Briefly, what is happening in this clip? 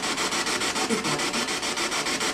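Handheld spirit box (radio-scanning ghost box) sweeping through stations: a loud, continuous scratchy radio static, rapidly and evenly chopped, with faint snatches of broadcast sound now and then.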